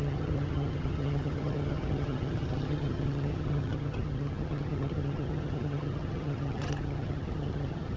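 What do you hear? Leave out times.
Car driving, heard from inside the cabin: a steady low engine and road rumble.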